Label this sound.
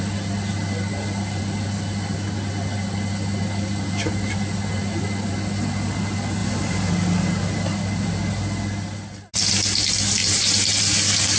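frying food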